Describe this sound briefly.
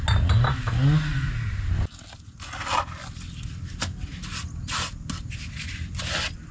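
Irregular scraping, clicking and tapping of hand work.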